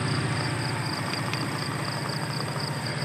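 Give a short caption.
Diesel locomotive's engine running with a low, steady drone that slowly fades as the train pulls away. An even, pulsing insect chirp keeps on throughout.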